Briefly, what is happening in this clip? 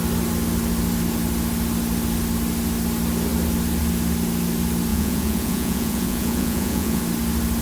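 An engine running steadily with a constant low hum and rumble, as at idle.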